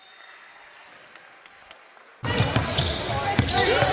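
Near quiet with a few faint ticks, then court sound cuts in suddenly about two and a half seconds in: a basketball dribbled on a wooden gym floor, with repeated thumps and players' voices in the hall.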